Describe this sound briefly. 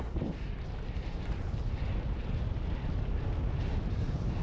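Wind buffeting the camera microphone as a low rumble, with skis hissing and scraping over tracked-out snow during a steady descent.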